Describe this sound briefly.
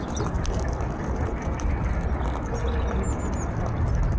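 An Alexandrine parakeet's beak clicking and cracking seeds at a window-sill feeder, a scatter of sharp irregular taps over a low steady rumble. A few faint, thin bird chirps sound in the background.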